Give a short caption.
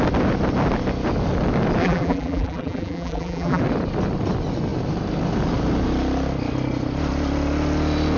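Bashan quad bike's engine running while ridden, its pitch rising and falling again and again as the throttle is opened and eased off.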